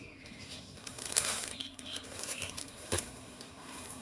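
Rustling of sheer organza and clear plastic gift wrapping as it is pulled open over a basket, with two sharp clicks about one and two and a half seconds in. A steady low hum runs underneath.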